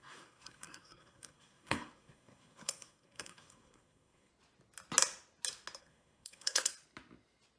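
Wheel-type pipe cutter being turned around an aluminium coolant pipe: a string of irregular sharp scrapes and clicks as the cutting wheel scores the tube and the cutter is worked round, the loudest about two seconds in and about five seconds in.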